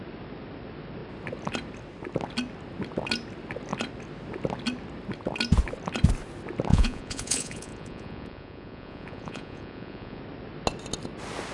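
Wine bottle and glasses being handled: scattered small clicks and clinks, with a few low gulps from drinking straight from the bottle about five to seven seconds in.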